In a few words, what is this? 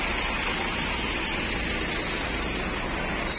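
bus engine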